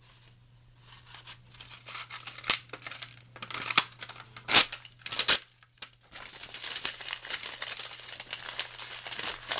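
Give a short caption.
Dense, rapid crackling and rustling close to the microphone, broken by a few short pauses, over a steady low hum.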